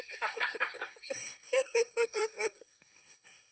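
A man laughing hard in quick, rhythmic bursts, loudest about one and a half seconds in, then breaking off about two and a half seconds in into a near-silent, breathless pause.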